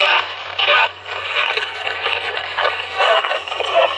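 Spirit box sweeping through radio stations: choppy bursts of static and clipped broadcast fragments a few times a second, over a steady low hum.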